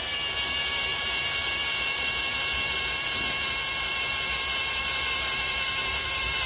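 Cordless drill running steadily with a twist bit cutting into the sheet-steel door pillar of a 60-series Toyota Land Cruiser; a steady, even-pitched motor whine, the bit not yet through the metal.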